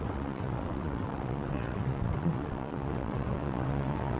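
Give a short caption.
City street ambience: a steady hum of traffic.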